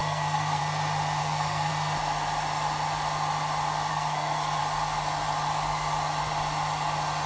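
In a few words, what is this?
hair dryer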